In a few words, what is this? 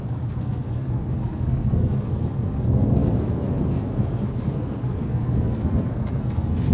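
thunderstorm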